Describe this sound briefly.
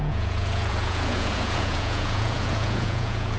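Polaris Ranger XP 1000 side-by-side's twin-cylinder engine running steadily as the vehicle drives along a dirt trail.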